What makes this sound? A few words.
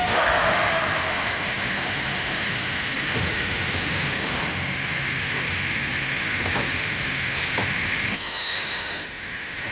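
cross-cut saw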